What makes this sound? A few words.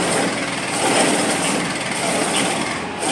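tractor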